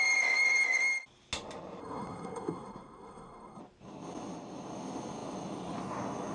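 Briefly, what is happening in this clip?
Metal lathe turning an aluminium bushing: the spindle runs and the cutting tool peels long chips, with a steady high-pitched whine from the cut for much of the time.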